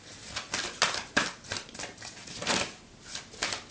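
A deck of oracle cards being shuffled by hand, overhand, with quick irregular slapping clicks as cards drop from one hand into the other.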